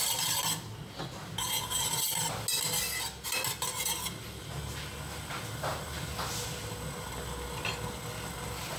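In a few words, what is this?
spoon and pan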